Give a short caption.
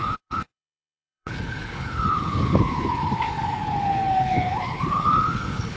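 Fire engine siren wailing, its pitch sliding slowly down.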